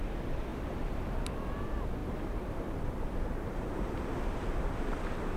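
Steady low rumbling noise of wind buffeting the microphone, with the wash of breaking ocean surf behind it.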